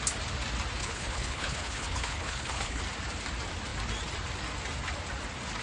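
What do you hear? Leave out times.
Rain falling on monstera leaves: a steady hiss of rain with a few sharper individual drop taps and a low rumble underneath.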